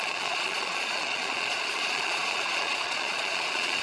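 Whitewater rapids rushing steadily, a loud, even wash of fast-flowing river water.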